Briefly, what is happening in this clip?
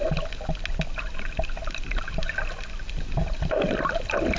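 Muffled underwater water noise recorded with the camera submerged.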